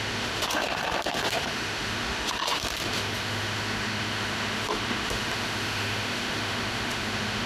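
A deck of reading cards being handled and shuffled: two short runs of rapid clicking, each about a second long, then two single clicks, over a steady low hum.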